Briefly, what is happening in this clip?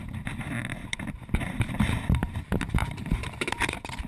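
Husaberg dirt bike engine, heard from the rider's helmet camera.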